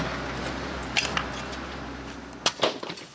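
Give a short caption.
A heavy machine's engine running.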